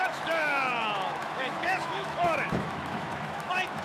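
A radio play-by-play announcer's excited call of a touchdown, with a long drawn-out shout falling in pitch about half a second in, over steady crowd noise.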